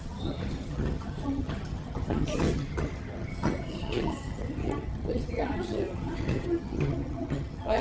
8m2stereo's favorite hangout hallmackenreuther - cologne, bruesseler platz, hallmackenreuther, noon
mittagszeit im temporär musikalsich stillen und fenster offenen hallmackenreuther, geschirr und gespräche
soundmap nrw - social ambiences - sound in public spaces - in & outdoor nearfield recordings
26 June 2008